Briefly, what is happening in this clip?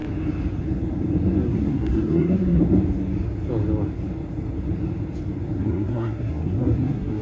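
Steady low rumble of a passenger train running at speed, heard from inside the coach, with a constant hum and occasional faint clicks.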